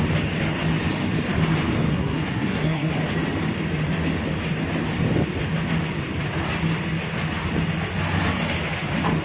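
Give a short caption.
Coal-loaded freight hopper wagons rolling past at speed.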